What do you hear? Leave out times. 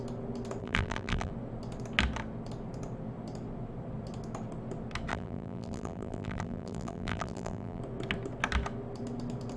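Computer keyboard keys and mouse buttons clicking in scattered single taps and short clusters as the user works in 3D modeling software, over a steady low hum.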